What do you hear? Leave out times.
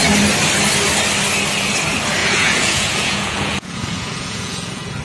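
A motor vehicle's engine running close by, loud and noisy with a steady low hum.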